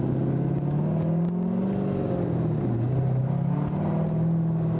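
Corvette C5's V8 engine running under way, heard from inside the car. The revs climb, drop back about three seconds in, then climb again and hold.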